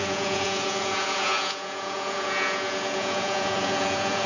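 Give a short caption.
Weinig four-sided planer running, its cutterhead spindle motors giving a loud, steady hum and whine of several tones at once.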